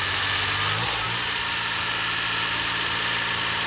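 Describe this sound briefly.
DeLorean PRV V6 engine running just after starting on a freshly installed distributor, its ignition timing set only roughly and still a couple of degrees off.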